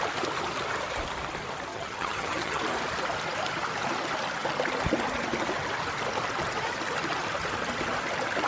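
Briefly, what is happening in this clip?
A shallow mountain stream flowing and splashing over rocks in small cascades, fed by water welling out of a cave at the foot of a rock wall.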